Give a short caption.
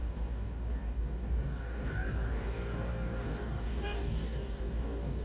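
City street traffic: cars passing through an intersection over a steady low rumble.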